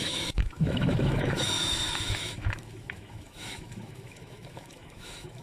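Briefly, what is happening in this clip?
Scuba diver breathing through a regulator underwater.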